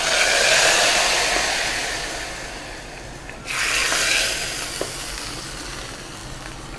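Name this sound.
sizzling ghee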